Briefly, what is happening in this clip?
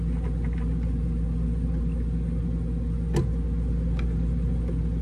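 Steady low machine hum, with a few light plastic clicks as wiring connectors on a vending machine's control board are handled.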